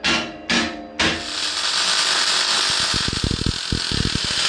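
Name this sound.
MIG welder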